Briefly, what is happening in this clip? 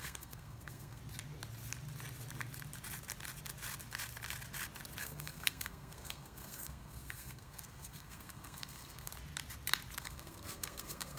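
Shiny ribbon crinkling and rustling as strips are pulled and threaded through a woven ketupat, with many small crackles and clicks.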